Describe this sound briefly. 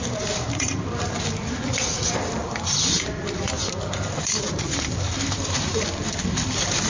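Clear plastic wrap rustling and crinkling as it is pulled off a stroller's rubber wheel, with scattered sharp clicks and knocks from handling the wheel and a hand pump's hose.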